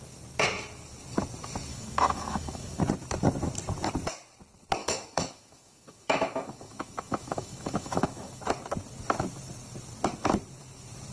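Irregular plastic clicks and knocks, with a few sharper snaps, from a tight access cover on the underside of an Acer Nitro 5 laptop being worked free of its plastic retaining clips.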